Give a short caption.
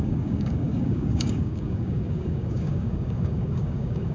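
Steady cabin noise inside an Airbus A380, a constant low rush of airflow and engines, with a few light clicks from handling the seatback fittings.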